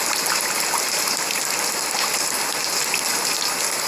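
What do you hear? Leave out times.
Steady heavy rain falling on grass, foliage and pavement: an even hiss scattered with many small drop ticks.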